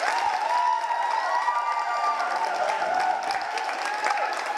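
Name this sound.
applause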